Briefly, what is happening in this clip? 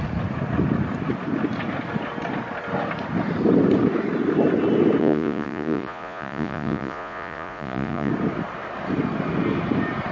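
Indian Railways WDP4D diesel locomotive's two-stroke EMD engine running as it hauls an express train slowly toward the microphone. Wind buffets the microphone in irregular low gusts.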